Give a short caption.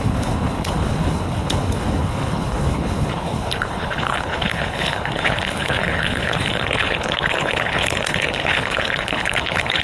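Campfire crackling with sharp pops.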